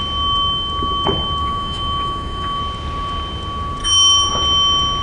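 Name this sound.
bell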